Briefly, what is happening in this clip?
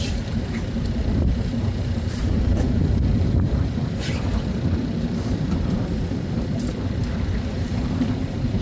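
Low, steady rumble of wind buffeting the microphone, with a few light clicks from the baitcasting reel being handled.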